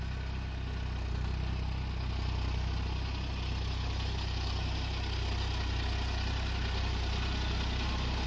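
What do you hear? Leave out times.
Eicher 480 tractor's diesel engine running steadily as it pulls through deep paddy-field mud on cage wheels.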